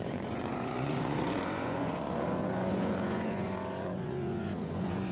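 Several big twin-cylinder bagger touring motorcycles racing together, their engines overlapping, with revs rising and falling as they work through the corners.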